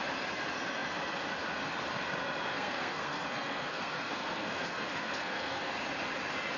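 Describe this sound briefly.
CSX freight cars, tarp-covered open-top cars and boxcars, rolling past close by at speed: a steady loud rumble and clatter of steel wheels on the rails, with faint high wheel squeal over it.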